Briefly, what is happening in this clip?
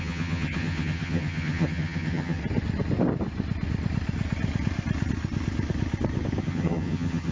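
Yamaha V-Max V4 engine idling through an aftermarket carbon slip-on silencer, with a fast, even exhaust pulse.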